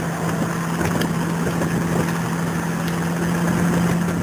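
Boat engine running at a steady speed, a constant low hum with rough noise over it.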